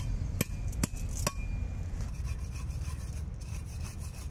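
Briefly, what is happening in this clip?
Knife and cleaver cutting up a large billfish.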